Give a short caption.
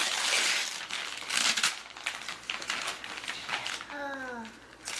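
Gift wrapping paper crinkling and tearing in irregular bursts as a toddler pulls at a wrapped present.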